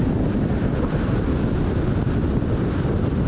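Steady road and wind noise from a car driving at speed, a constant low rumble with a hiss above it.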